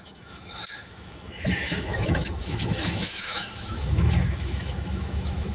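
Two sharp clicks, then a car engine heard from inside the cab, its low rumble rising and loudest about three and a half seconds in as the vehicle pulls away.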